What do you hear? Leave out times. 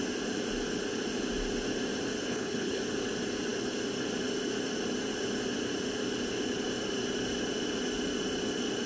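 NOVETE VT-DH003 handheld vacuum cleaner running steadily: a constant motor whine of several pitches over a rush of air.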